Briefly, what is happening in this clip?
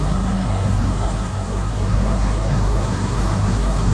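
A jon boat's outboard motor running under way beneath a broad rushing noise.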